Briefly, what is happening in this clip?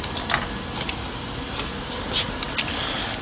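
A few scattered light clicks and clinks, like small hard parts being handled.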